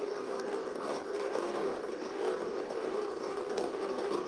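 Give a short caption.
Small boat motor running with a steady, fly-like buzz.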